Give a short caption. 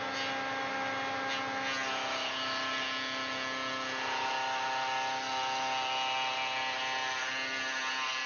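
Table-mounted router spinning a large-diameter ogee raised-panel bit with back cutter, cutting the edge profile into a wooden door panel: a loud, steady whine whose pitch shifts a few times.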